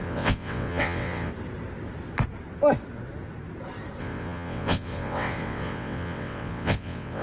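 Four hammer blows on stone with a sharp metallic ring, about two seconds apart: rock being broken by hand.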